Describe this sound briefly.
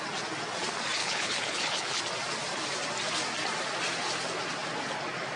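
Rustling and crunching of footsteps pushing through dry leaf litter and forest undergrowth, over a steady hiss.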